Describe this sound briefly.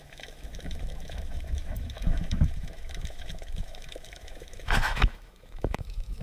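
Underwater sound picked up by an action camera in its housing: low rumbling and sloshing water movement.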